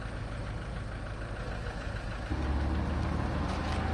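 Truck engine idling steadily, with a deep low hum that grows louder about two and a half seconds in.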